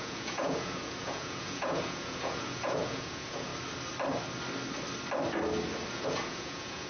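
A large bandsaw's upper wheel being turned by hand to track the blade, with a short knock roughly once a second as it goes round. The knocking comes from the saw rocking on a crack in the shop floor.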